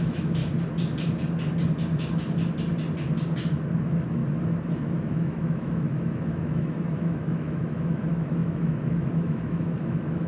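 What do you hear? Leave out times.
Electric fan running with a steady hum.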